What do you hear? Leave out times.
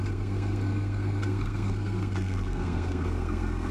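Briggs & Stratton LO206 single-cylinder four-stroke kart engine at racing speed.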